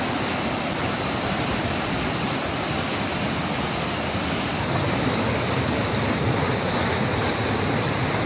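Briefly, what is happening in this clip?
Waterfall.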